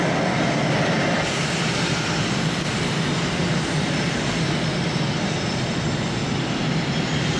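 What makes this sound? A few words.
turboprop engine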